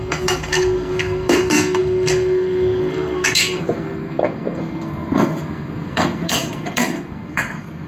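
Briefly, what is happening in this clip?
A steel spatula and spoons knocking and clinking against steel pans, plates and bowls: irregular sharp metallic strikes, some in quick pairs.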